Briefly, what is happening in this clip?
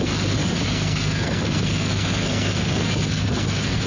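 Engine and road noise of a moving jeepney heard from inside its rear passenger cabin: a steady low hum under a rushing wind-and-road haze.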